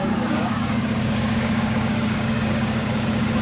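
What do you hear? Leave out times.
A car engine idling steadily, its low, even hum unchanged throughout.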